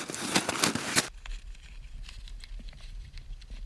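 Snowshoes crunching and scraping on crusted snow, a dense crackle for the first second or so. It cuts off abruptly to a low wind rumble on the microphone with a few faint crunches.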